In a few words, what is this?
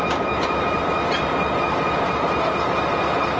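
diesel locomotive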